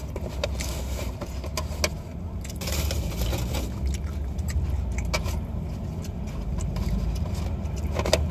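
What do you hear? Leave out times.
Scattered clicks and rustles from a small plastic food cup being handled, and eating, over a steady low hum of the car's idling engine.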